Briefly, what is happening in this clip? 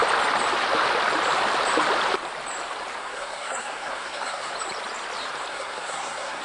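Steady rush of flowing river water from the Indus.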